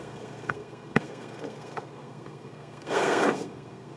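Homemade servo-driven CNC router running as a pen plotter, with a steady hum from the drives and scattered sharp clicks. A short, louder rushing sound comes a little after three seconds, and a sharp click comes near the end.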